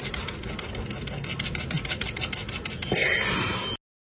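Fingers scratching a short-coated dog's back: a fast run of faint scratching strokes, then a short breathy noise a little after three seconds in.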